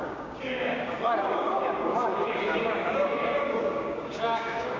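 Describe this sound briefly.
Men's voices calling and talking across an indoor five-a-side football pitch, in a hall that echoes. A few sharp thuds of the football being kicked stand out.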